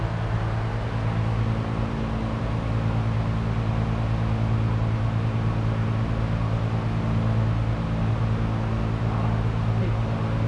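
A steady, low mechanical hum at one constant pitch, over a wash of noise, unchanging throughout.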